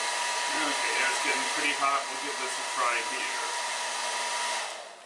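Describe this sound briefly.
Hair dryer running on high, blowing hot air into a plastic garment bag: a steady rushing blow with a constant hum.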